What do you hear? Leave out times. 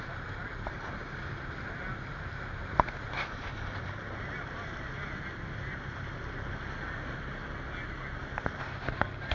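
A small fishing boat's engine running steadily under way, under a constant rush of water and wind over the hull.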